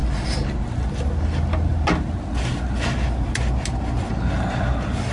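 Small clicks and handling noise from a wiring plug being fitted onto a diesel heater's fuel pump, with one sharp click about two seconds in and two fainter ones later, over a steady low rumble.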